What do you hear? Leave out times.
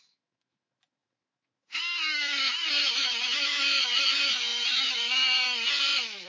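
Handheld rotary tool with a burnishing bit running against a leather wallet's edge to burnish it, its motor whine wavering and dipping in pitch as it is pressed on, in two spells with a short stop between.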